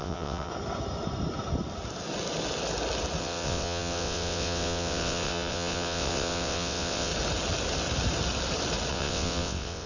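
Hot dogs cooking in a frying pan on a Coleman propane camp stove: a steady hiss from the burner and pan that comes in sharply about one and a half seconds in and drops away near the end.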